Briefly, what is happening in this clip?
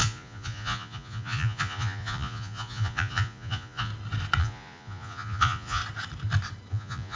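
Irregular light scraping and clicking as a screwdriver tip and fingers push wires aside inside a Hubsan Zino Pro drone's plastic body, with soft low handling bumps.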